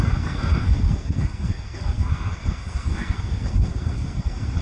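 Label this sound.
goose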